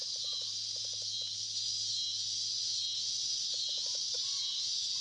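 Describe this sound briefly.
Chorus of late-summer insects droning high and steady, with a low steady hum beneath and a few short trains of quick pips.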